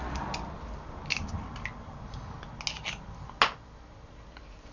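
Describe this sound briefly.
Stainless-steel pick clicking and scraping against cooked crab claw shell as the meat is worked out, in scattered small clicks.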